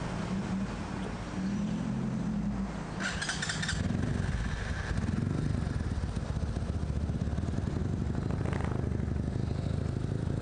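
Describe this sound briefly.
Supermoto motorcycle engine running at idle.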